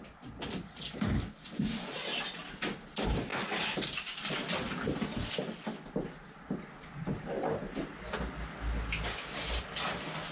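Blue plastic packing straps being cut and pulled off a large cardboard bicycle shipping box: scattered knocks, clicks and rustles, the loudest a sharp knock about half a second in.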